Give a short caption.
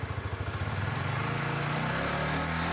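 Honda CBR150R K45 single-cylinder engine running through a Honda CBR250RR exhaust muffler: it idles steadily.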